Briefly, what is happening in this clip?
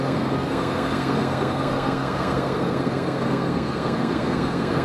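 Electric motor and propeller of a Phoenix 2000 radio-controlled powered glider running steadily, a continuous high whine over a low hum, heard from a camera mounted on the plane with loud rushing air noise.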